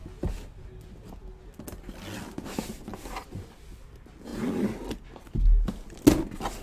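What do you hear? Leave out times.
A small cardboard box being torn open by hand: tearing of tape and cardboard and rustling, crinkling packaging.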